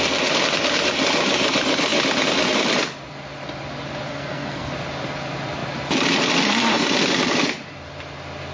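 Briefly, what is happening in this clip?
A shop power tool running at the bench: a steady mechanical whir.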